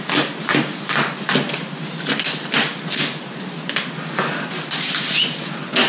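Sharp irregular clicks and taps, a dozen or so, of sleeved playing cards being dealt face down into piles on a playmat and plastic deck boxes being handled and set down.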